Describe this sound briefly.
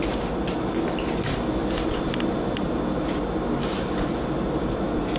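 A senior chihuahua's irregular, unsteady footsteps: scattered light ticks and clicks of claws and paws on carpet and floor tile, over a steady low room hum. The dog is staggering from a loss of balance that its owner attributes to a stroke.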